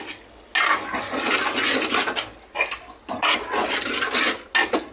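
A metal spoon stirring chickpeas in a hammered aluminium pot, scraping and clinking against the pot in several separate strokes with short pauses between them.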